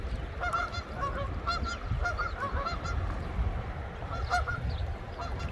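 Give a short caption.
Canada geese honking over and over in short calls, over a steady low rumble.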